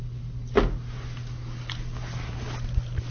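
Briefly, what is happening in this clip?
Handling noise as a large framed board is lifted and moved.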